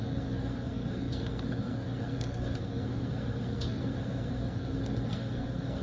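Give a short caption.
Low-level room tone: a steady low hum with a scattering of faint clicks.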